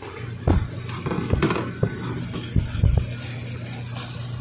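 Handling noise as a phone camera is moved and repositioned: a few short knocks and bumps, over a faint steady low hum.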